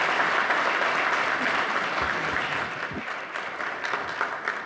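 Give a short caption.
Audience applauding.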